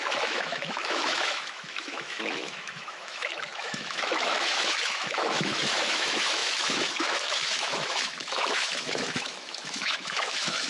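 River water splashing and sloshing around an angler's legs as he wades through knee-deep water, in uneven surges.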